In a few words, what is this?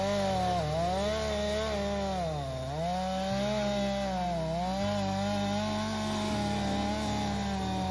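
chainsaw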